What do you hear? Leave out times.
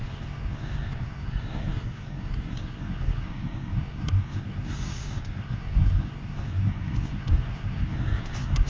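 An engine running steadily at a constant low hum, with a few faint clicks on top.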